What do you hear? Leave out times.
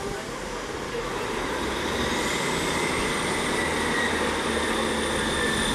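Class 159 diesel multiple unit's underfloor diesel engines running steadily as the train pulls away.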